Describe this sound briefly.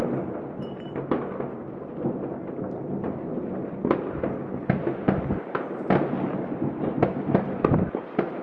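Many fireworks going off across a city at once: a dense, unbroken string of overlapping bangs and pops, some louder and nearer, most farther off.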